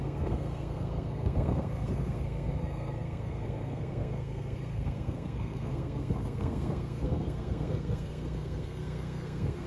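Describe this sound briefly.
Small motorcycle engine running steadily while riding along, its pitch shifting slightly with speed, with wind buffeting the microphone.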